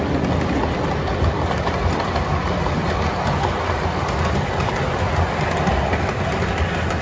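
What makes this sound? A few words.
model train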